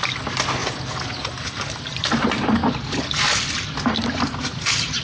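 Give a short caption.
Hands and rubber boots sloshing and splashing in shallow muddy water, in short irregular bursts.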